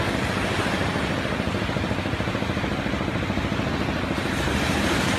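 An engine running steadily with an even low chugging.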